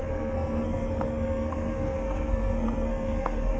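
Computer DVD drive spinning at speed while it reads the disc, a steady whirring hum with two held tones, and a few faint ticks in the middle.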